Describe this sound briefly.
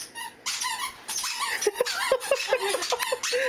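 Squeaky dog toys squeaking rapidly, over and over, in quick runs with brief pauses, as they are squeezed in play with a golden retriever puppy.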